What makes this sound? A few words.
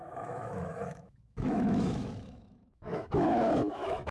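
tiger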